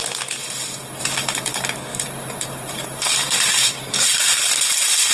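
A strip of sealed plastic and foil drill packets from a diamond painting kit being unrolled and handled: light scattered clicks at first, then louder crinkling from about two and a half seconds in.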